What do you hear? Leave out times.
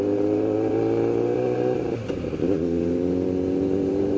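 Sport motorcycle's engine accelerating, its pitch rising.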